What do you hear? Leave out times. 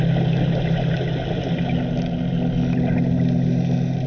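Boat engine heard underwater as a steady low drone, its pitch shifting a few times.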